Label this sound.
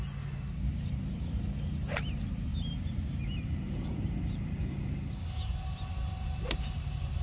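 golf shot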